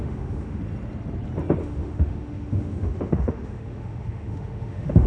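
Aerial fireworks shells bursting: a run of about five deep booms over a continuous low rumble, the loudest boom about five seconds in.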